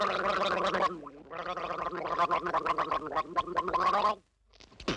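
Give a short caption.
A voice making a long, quavering sound with a rapid flutter, in two stretches.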